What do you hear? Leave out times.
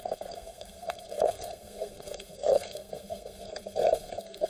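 Muffled water noise picked up by a submerged camera, with a steady hum underneath.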